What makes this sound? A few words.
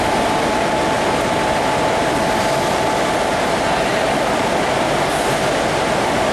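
train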